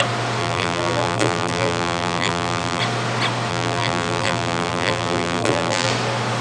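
AIM 100 CNC spring coiling machine forming wire: its servo-driven tooling clicks at a regular pace, roughly one click every half second, over a steady low hum. About five and a half seconds in comes a sharper click followed by a short hiss.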